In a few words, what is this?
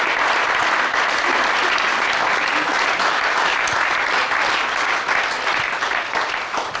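applause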